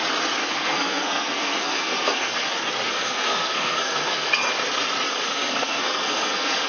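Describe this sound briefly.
Automatic drinking-straw packing machines running: a steady mechanical clatter and hum.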